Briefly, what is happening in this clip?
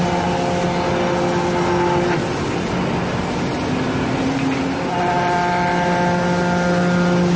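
CNC router-bit scroll saw cutting a curved profile through a thick wooden board: the spindle and its thin router bit run with a steady whine whose pitch steps down and up a few times.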